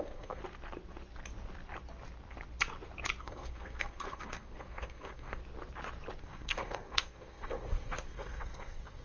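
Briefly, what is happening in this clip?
Close-miked eating.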